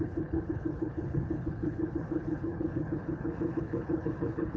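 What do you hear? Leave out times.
DEMU passenger train rolling slowly past, its diesel power car engine running with a fast, even pulse that grows louder as the power car draws level.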